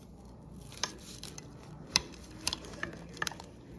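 Chef's knife cutting through a toasted sandwich on a plate: a string of irregular sharp crunches and clicks, the loudest about two seconds in.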